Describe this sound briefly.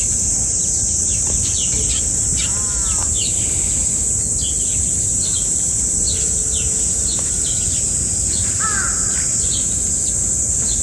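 Outdoor ambience of insects buzzing steadily at a high pitch.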